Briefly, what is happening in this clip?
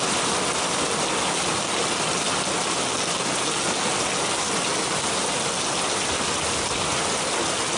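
Steady hiss of rain falling on a truck's windshield and cab, heard from inside the cab while driving on a wet highway.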